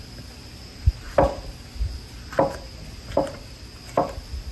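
Knife chopping peppers on a cutting board: about six separate, unhurried chops, each a sharp knock, spaced roughly a second apart.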